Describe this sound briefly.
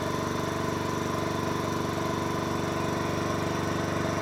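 A light knock as the chamber's clear dome lid is set down.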